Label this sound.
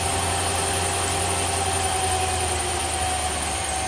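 truck engine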